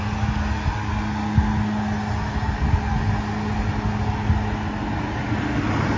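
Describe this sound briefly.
A steady mechanical hum with a constant low rumble and an even background noise, such as a running motor or engine close by.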